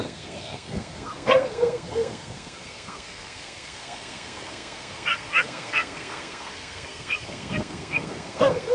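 A dog whining and yipping in short, high-pitched bursts, with three quick falling yips about halfway through. A louder stretch of noise runs near the end.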